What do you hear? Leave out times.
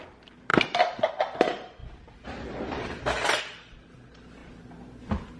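A milk carton and a cereal box being handled and set down on a kitchen countertop. There are several sharp knocks as they are put down, with shuffling and rustling noises in between.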